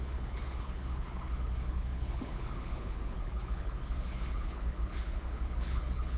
敬軍新村, Hsinchu City - Construction sound
In the old community, Construction sound, Binaural recordings, Sony PCM D100+ Soundman OKM II
Hsinchu City, Taiwan, 27 September 2017, ~16:00